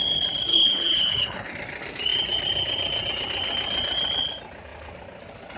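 Vehicle engines running, with an army truck moving past, under two long, steady high-pitched tones of about two seconds each, separated by a short gap.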